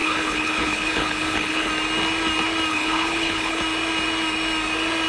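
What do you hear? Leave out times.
Handheld electric hand mixer whipping thick body cream in a plastic tub. The motor runs with a steady whine, and its pitch dips briefly a few times.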